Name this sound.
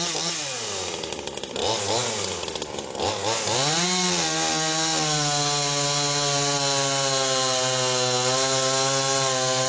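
chainsaw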